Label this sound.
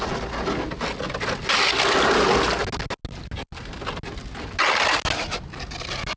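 ice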